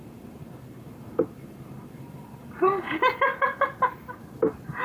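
A person laughing in a quick run of short, choppy pulses for about a second and a half after a quiet start. Two sharp clicks, one before the laugh and one right after it.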